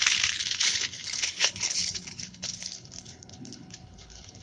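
Aluminium foil crinkling as its ends are twisted and pressed shut around a rolled-up dough log. It crackles densely at first, then grows quieter and sparser after about three seconds.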